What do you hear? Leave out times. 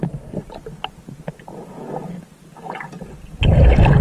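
Underwater sound picked up by a submerged camera: scattered small knocks and water noise.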